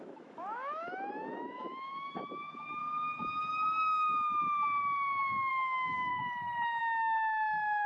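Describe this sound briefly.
Fire engine siren giving one long wail.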